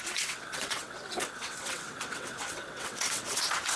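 Newspaper crinkling and crackling as it is pinched and pressed tight around the bottom of an aluminium drinks can. A few sharp crackles come in the first second, it goes quieter, then a quick cluster of crackles comes near the end.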